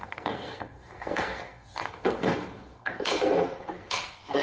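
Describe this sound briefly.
Irregular rubbing, tapping and clicking as copper refrigerant pipes and their flare-nut fittings are handled and fitted by hand behind a split air conditioner's indoor unit.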